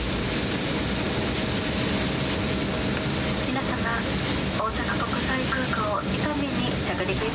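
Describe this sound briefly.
Cabin noise of an Embraer E170 airliner taxiing after landing: a steady low rumble of the engines at taxi power with a faint steady hum.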